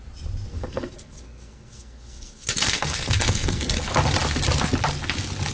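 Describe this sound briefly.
Blocks of charcoal-dyed gym chalk crushed and crumbled by hand in a bowl: dry crunching and powdery crumbling in bursts, with a few sharp snaps as pieces break.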